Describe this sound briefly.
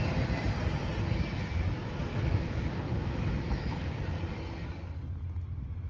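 A train passing on the rails with a loud, steady rumble.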